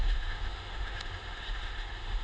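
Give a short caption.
E-mountain bike ridden fast down a dirt forest trail.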